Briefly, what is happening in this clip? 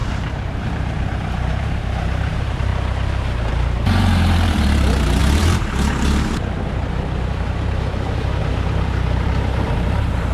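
Old jeep engines running as the vehicles drive through a shallow flooded stream crossing.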